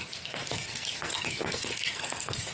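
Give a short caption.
Heavy rain falling, with many sharp, irregular raindrop hits close to the microphone over a steady hiss of rain on water.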